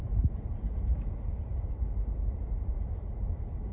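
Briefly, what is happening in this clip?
Pickup truck driving, heard from inside the cab: a steady low engine and road rumble.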